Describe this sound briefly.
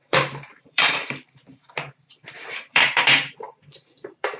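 Plastic shrink-wrap crinkling and cardboard packaging rustling and knocking as a sealed box of hockey cards is torn open and its inner box unpacked. The sound is an irregular string of short crackles and taps, a few sharper knocks among them.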